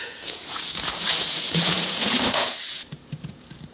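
Fabric rustling as it is handled, loudest about two seconds in. About three seconds in it gives way to light, scattered ticks of a pencil marking fabric along a ruler.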